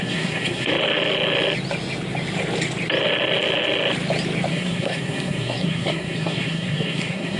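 Two harsh animal calls, each about a second long, one about half a second in and one near the middle, each starting and stopping abruptly over a steady low background with faint scattered ticks.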